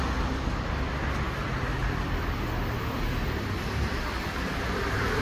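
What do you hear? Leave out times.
Steady city street traffic: cars driving past on the road.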